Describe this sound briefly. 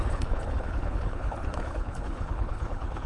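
Bajaj Platina 110 motorcycle's single-cylinder four-stroke engine running as it is ridden along a rough dirt track, with a steady rapid beat of firing pulses.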